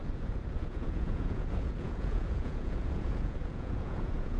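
Steady wind buffeting the microphone over the low, continuous drone of a vehicle on the move.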